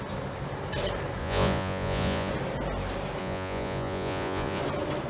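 Engines of WWII-era military trucks running at low speed, a steady low rumble as they move off slowly. About one and a half seconds in there is a short loud rush of noise.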